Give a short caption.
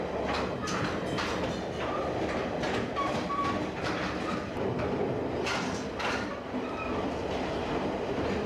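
Steam-hauled excursion train's passenger coach riding at speed: a steady rumble of wheels on rail with irregular clicks over rail joints.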